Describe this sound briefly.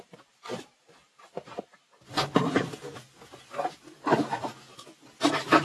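Bamboo poles and dry leaves being handled on a bamboo platform.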